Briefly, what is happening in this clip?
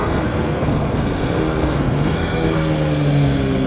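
Racing motorcycle engine heard from on board at race pace, revving up through the gears with a sudden drop in pitch at each upshift.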